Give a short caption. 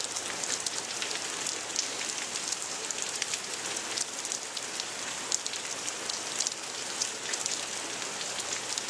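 Steady rain falling on a wooden deck and lawn: a constant patter of many drops.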